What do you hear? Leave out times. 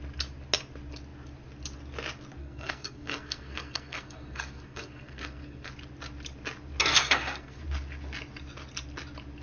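Close-miked eating of kimchi fried rice: irregular chewing and mouth smacks mixed with metal chopsticks and a spoon clicking and scraping on the plate.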